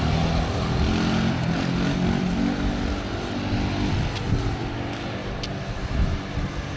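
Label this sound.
vehicle engine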